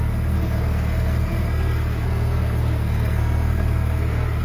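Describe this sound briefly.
Suzuki GSX1300R Hayabusa's inline-four engine idling steadily through Yoshimura aftermarket exhausts.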